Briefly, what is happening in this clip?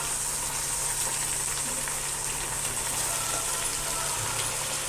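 Raw mutton pieces sizzling in hot oil in a steel pot.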